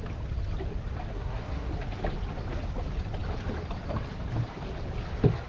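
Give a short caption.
Water lapping and rippling along the hull of an Old Town canoe, with steady wind rumble on the microphone. A few low, short knocks break through.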